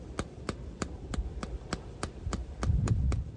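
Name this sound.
flip-flop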